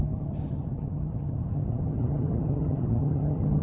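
Steady low rumble of a car's cabin background, with a short faint noise about half a second in.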